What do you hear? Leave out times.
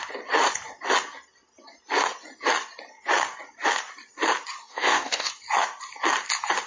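Close-miked crunching and chewing of a refrozen ice bar coated in matcha powder.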